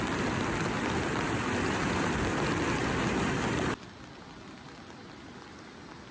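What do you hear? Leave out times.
Rain and surf.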